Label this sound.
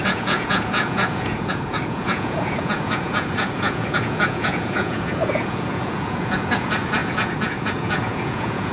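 turkey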